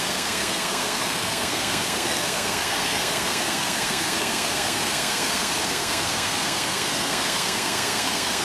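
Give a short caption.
Steady rush of water from a stream running through a rocky gorge, an even hiss that does not change.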